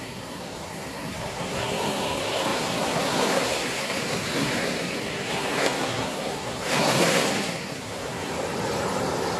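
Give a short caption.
Small sea waves breaking and washing up a sandy beach, a continuous surf wash that swells and eases.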